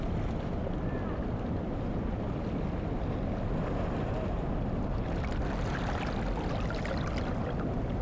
Cape San Diego, Taiwan - On the coast
On the coast, Sound of the waves
Zoom H6 MS mic+ Rode NT4